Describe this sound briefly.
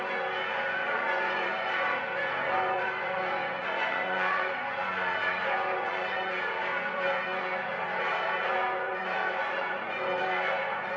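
Eight large church bells, tuned F♯, A, C♯, E, F♯, G♯, A, B, swing-rung together in a full peal. Their strikes overlap into a dense, continuous ringing. The peal calls the monastery to a solemn conventual High Mass.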